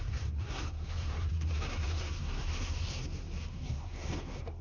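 White wrapping paper rustling and crinkling as a small cactus is unwrapped by hand, in many short uneven crackles, over a steady low rumble.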